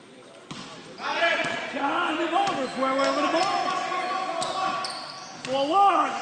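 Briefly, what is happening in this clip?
Basketball game in a gym: a ball bouncing on the hardwood court, with players and spectators calling out and talking, echoing in the hall.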